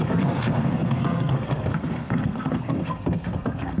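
A wet fishing net being hauled and handled by hand in a boat: a dense, continuous crackle of rustling mesh and spattering water.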